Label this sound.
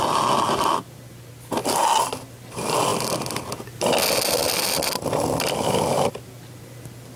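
handling noise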